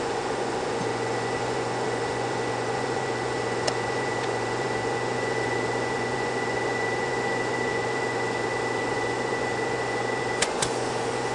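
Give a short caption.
DeWalt DXAEPI1000 1000-watt power inverter running under a steady 750-watt toaster load: a steady fan-like hum with a thin high whine.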